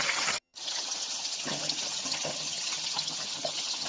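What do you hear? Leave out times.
Lambari frying in a pan of hot oil.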